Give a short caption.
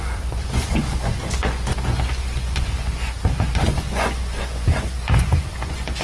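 Knife cutting along the outer jacket of an extension cord: faint scraping with a few sharp clicks, over a low steady hum.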